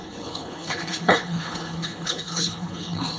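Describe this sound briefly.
Steel spoon and knife scraping and clinking against a pan as spiced potato stuffing is pressed into green capsicums, with a few sharp clinks.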